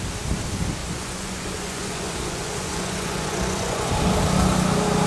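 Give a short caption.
Road traffic passing.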